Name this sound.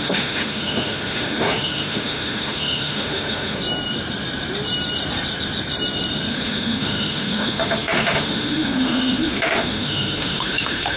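insects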